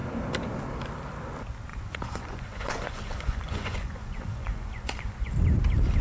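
A single sharp smack of a softball impact about halfway through, over open-air background with a few faint knocks. Wind rumbles on the microphone near the end.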